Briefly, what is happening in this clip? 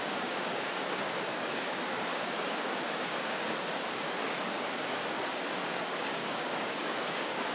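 Steady rushing of running water, an even wash of noise that does not change, with a few faint clicks.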